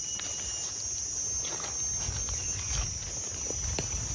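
Steady high-pitched chirring of insects, with low rustling in the leaf litter and two sharp clicks, about half a second in and near the end, as red bolete mushrooms are cut with a knife and handled.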